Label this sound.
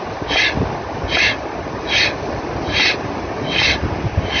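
breathing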